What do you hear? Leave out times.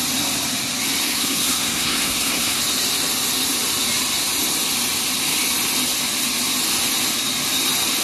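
Horizontal band sawmill cutting through a log, its blade and motor making a loud, steady, high-pitched whine and hiss.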